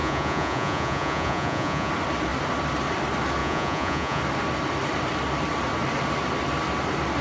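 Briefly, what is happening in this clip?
PP/PE film squeezing and drying machine running steadily under load, pressing film into granules: a loud, even mechanical noise with a faint steady high whine.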